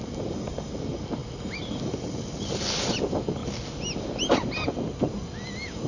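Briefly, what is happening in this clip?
Gas torch flame hissing steadily as bronze brazing rod is melted into a joint on red-hot cast iron, with scattered sharp pops and crackles. Short, high, bird-like chirps come and go throughout.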